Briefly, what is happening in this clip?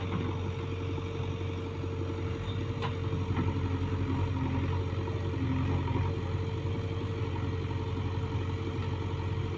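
JCB 3DX backhoe loader's diesel engine running steadily while the backhoe arm digs mud, with a few sharp knocks from the bucket and soil.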